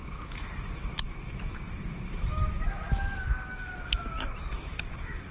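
A distant rooster crowing once, a long, slightly falling call about two and a half seconds in. Under it is a low rumble on the microphone, with a few sharp clicks.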